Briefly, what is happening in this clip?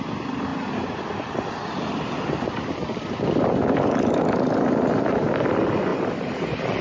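Road traffic: vehicles running past.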